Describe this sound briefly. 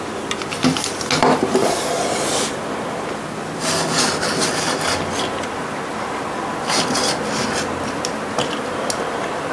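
Plastic LEGO roller model being handled.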